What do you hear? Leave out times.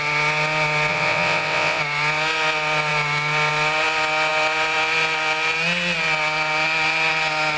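Brand-new Stihl MS 881 Magnum, a 121.6 cc two-stroke chainsaw, running at full throttle and loaded down steadily as it crosscuts a large log, as part of breaking in the engine.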